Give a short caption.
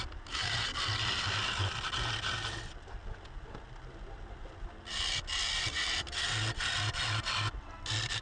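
A turning gouge cutting into a spinning River Sheoak (Casuarina) bowl blank on a wood lathe: a scraping cut through very hard, dense timber in repeated passes that stop and start, with the lathe's low hum underneath.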